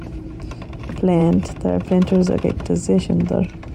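A woman speaking in short phrases over a faint steady hum, which is heard on its own for about the first second.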